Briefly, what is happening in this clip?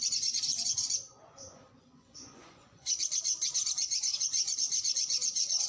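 A caged brown-throated sunbird (sogok ontong) singing.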